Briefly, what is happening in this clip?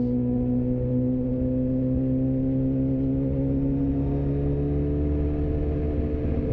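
BMW S1000RR inline-four engine running at steady, moderate revs while riding, its pitch climbing slowly as the bike gently gains speed.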